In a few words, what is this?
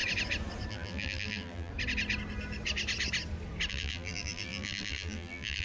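myna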